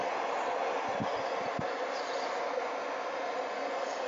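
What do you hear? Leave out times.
Hands-free stand-mounted pet dryer blowing steadily, an even airy hiss, with a few faint soft knocks as a towel is worked over the wet dog.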